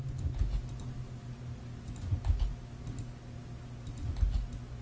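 Computer keyboard keystrokes (Ctrl+R presses) and mouse clicks: scattered light clicks, with a few dull low thuds over a faint steady hum.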